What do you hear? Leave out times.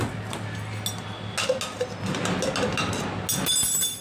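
Glass bowl and wire whisk clinking and knocking against a saucepan as the last of the ground bread crumbs are tipped into thick custard.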